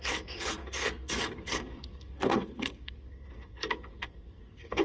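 Ratchet wrench undoing a 10 mm bolt under a car's bonnet: a run of quick rasping ratchet strokes, about three a second for the first two seconds, then scattered knocks as parts are handled, the loudest about two and a half seconds in.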